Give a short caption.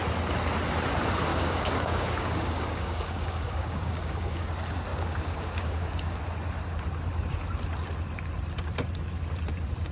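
Pickup truck engine running steadily as the truck tows a boat trailer through shallow floodwater, with water washing around the wheels.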